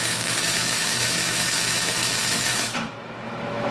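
MIG/MAG welding arc on steel plate, crackling steadily as the wire feeds into the weld pool; the arc stops about three seconds in.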